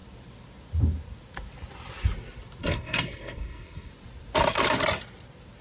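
Metal costume jewelry clinking and rustling as a hand rummages in a wooden box of brooches and picks one out. A soft bump comes about half a second in, and the loudest clatter comes about four and a half seconds in.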